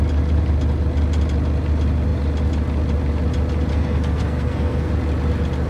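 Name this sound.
truck engine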